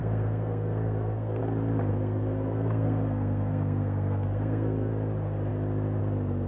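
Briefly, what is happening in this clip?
ATV engine running at low speed while crawling over a rocky trail, its pitch rising and falling a little with the throttle.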